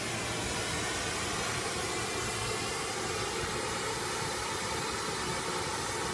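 Studio monitor playing steady pink-noise test signal for a Smaart measurement, an even hiss that holds at a constant level.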